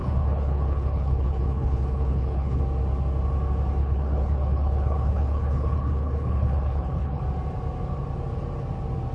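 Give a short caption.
Cabin sound of a 2010 New Flyer DE40LFA diesel-electric hybrid bus under way: Cummins ISL diesel engine rumble with steady whining from the Allison hybrid drive, plus road noise.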